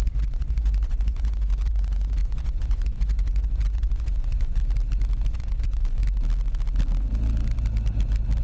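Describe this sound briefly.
ATV engine running as the quad rides over a dirt trail, heard from a camera mounted on the machine, with a heavy low rumble.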